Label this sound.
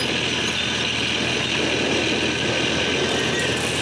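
vehicle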